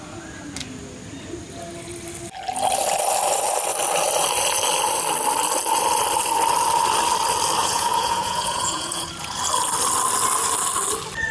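Chilled milk poured from a plastic milk pouch into a glass tumbler: a steady pour starting a few seconds in whose pitch slowly rises as the glass fills, a brief stop, then a second shorter pour near the end.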